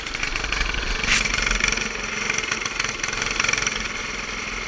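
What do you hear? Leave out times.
Go-kart engine running at racing speed, its level rising and falling through the laps, with a heavy low wind rumble on the helmet-mounted microphone.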